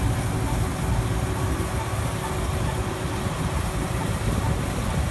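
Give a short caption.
Claas combine harvester running as it harvests, its engine and threshing machinery giving a steady drone.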